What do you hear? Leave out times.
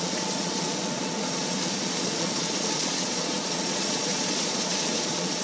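Oil sizzling in an empty steel frying pan as it heats on the hob.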